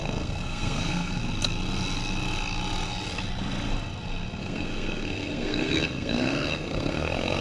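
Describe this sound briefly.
Utility ATV engine running and revving under the rider, its pitch rising and falling with the throttle, among other quad and dirt bike engines.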